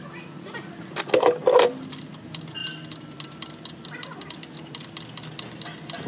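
A couple of loud metal clanks from a tool against the engine, then a ratchet wrench clicking in quick runs as bolts around the diesel engine's water pump are turned.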